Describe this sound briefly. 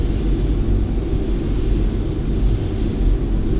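Gravity-feed paint spray gun hissing as it sprays.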